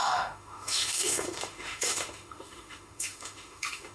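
Close-up eating sounds of crab in fisherman soup: a short wet slurp at the start, then soft wet smacks and small clicks as the crab is handled and sucked, with one sharp crack about one and a half seconds in.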